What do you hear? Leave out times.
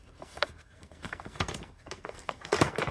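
Plastic packaging crinkling and rustling in irregular bursts as chocolates are unwrapped and walnuts are taken from a large plastic bag, with a few light clicks of pieces dropped into a plastic yogurt cup.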